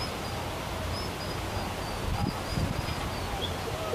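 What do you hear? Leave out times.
Steady, quiet outdoor background noise in an open park.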